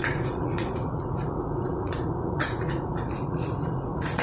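A few light clicks and scrapes of a thin card sheet and sheet-metal parts being handled and fitted into a small metal flashlight housing, with one louder, sharper click near the end.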